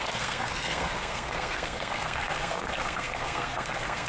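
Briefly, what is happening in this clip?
Mung bean and vegetable stew boiling in a pot, a steady bubbling dotted with small irregular pops.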